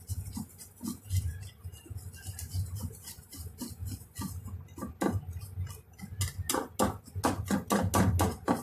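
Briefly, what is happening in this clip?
Wire whisk beating thick cake batter in a bowl: irregular light clicks of the wires against the bowl over soft, dull thuds.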